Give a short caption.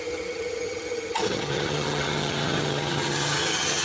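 Bench grinder switched on with a click and running while metal is held to the wheel in two spells of hissing grinding. It is switched off with a click and winds down.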